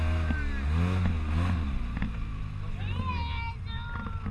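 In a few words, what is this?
UTV engine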